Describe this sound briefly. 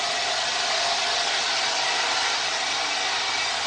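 Horizontal band sawmill cutting a log.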